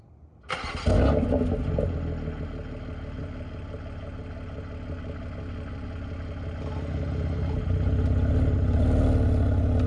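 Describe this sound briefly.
BMW X3 M's twin-turbo straight-six breathing through a single mid-pipe exhaust: after a short knock.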